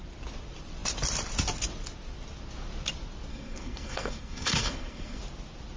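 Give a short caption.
A few sharp clicks and taps from a knife and thin bamboo pieces being handled in trap-making.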